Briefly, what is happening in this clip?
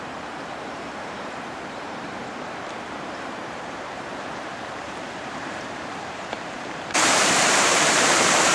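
The Dunajec river rushing over gravel rapids, a steady hiss.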